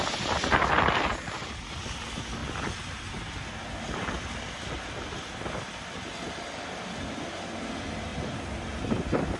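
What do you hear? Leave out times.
Two diesel locomotives, B-class B80 leading, running past at the head of a tank-container freight train.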